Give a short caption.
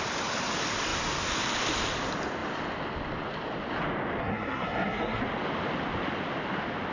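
Whitewater rapids rushing and churning around a packraft on a river swollen by rain, running at about 650 cfs, with wind buffeting the microphone.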